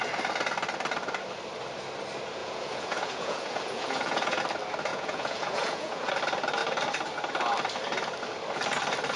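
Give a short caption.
Interior of a Volvo Olympian double-decker bus under way.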